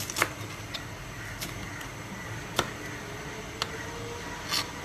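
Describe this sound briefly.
Chef's knife chopping bell pepper on a plastic cutting board.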